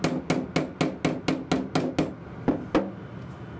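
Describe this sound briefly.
Hammer tapping common-nail rivets on a plywood-and-leather bellows valve, clenching the cut nail ends over.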